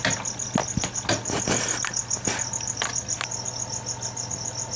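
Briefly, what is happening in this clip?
Crickets trilling in a steady, fast high-pitched pulse, over a steady low hum.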